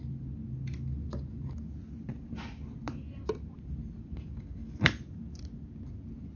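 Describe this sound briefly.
Glossy sticker sheet crackling and clicking as it is handled and stickers are peeled off its backing.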